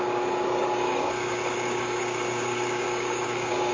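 Drill press running at 990 RPM while a DeWalt 1/4-inch black oxide twist drill cuts dry into 1/4-inch mild steel: a steady machine hum with a constant tone, under the hiss of the bit cutting.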